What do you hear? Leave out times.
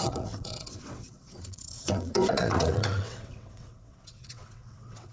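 Hand ratchet wrench clicking in a long run of quick strokes as fasteners are turned in a tractor's engine bay.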